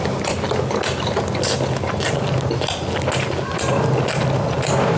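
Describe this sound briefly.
Close-up eating sounds of beef meatballs in spicy broth: chewing and biting, with repeated sharp clicks of a metal fork and knife against the tray as the meatballs are cut.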